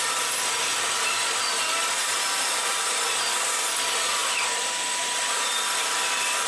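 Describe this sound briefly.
Bandsaw running and cutting a wooden guitar body blank, the blade hissing steadily through the wood over a steady motor whine.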